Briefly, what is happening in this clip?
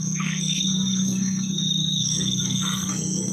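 Crickets trilling steadily and faintly, with a low steady hum underneath.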